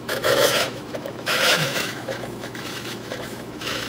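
Artificial greenery stems rustling and scraping as they are worked into dry floral foam, with two louder scrapes in the first two seconds and softer handling after.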